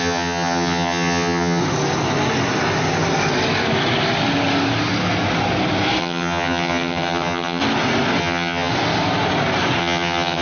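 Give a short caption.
A pack of dirt modified race cars' V8 engines running hard around a dirt oval. The engines are loud and continuous, with several pitches overlapping and rising and falling as cars accelerate off the turns and pass.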